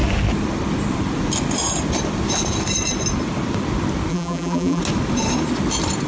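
Thin micro-plated metal bangles clinking and ringing against each other as they are handled, in two spells of light chimes: about one and a half seconds in, and again near the end.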